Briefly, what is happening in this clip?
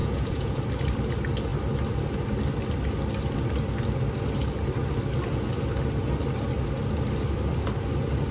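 Oil sizzling steadily around breaded Korean corn dogs on skewers shallow-frying in a pan.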